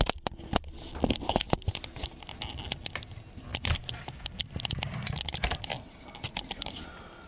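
Irregular clicks, taps and rubbing of handling noise as the air rifle and the handheld camera are moved about, with no steady sound underneath.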